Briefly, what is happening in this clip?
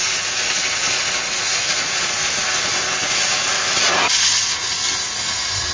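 Oxy-fuel cutting torch hissing steadily as it burns through a steel bracket, the hiss shifting in level a few times as the cut goes on.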